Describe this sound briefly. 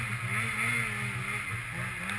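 Snowmobile engine heard close up from the hood.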